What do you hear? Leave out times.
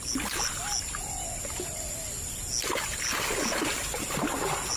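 Scattered splashes and sloshing in shallow water while a hooked snakehead is played on a spinning rod.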